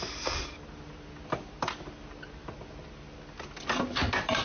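A few scattered knocks and clinks of hard objects being handled, with a short rustle near the start and a cluster of louder knocks about three and a half seconds in.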